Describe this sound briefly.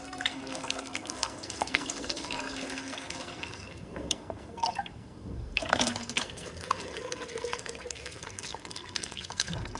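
Homemade plum wine pouring and splashing from a steel vessel, with drips.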